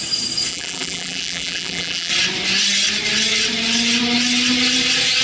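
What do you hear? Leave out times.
MTO Sport autogyro's engine heard from the open cockpit, first running steadily at a low level.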